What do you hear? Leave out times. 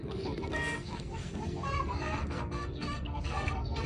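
Backyard poultry clucking.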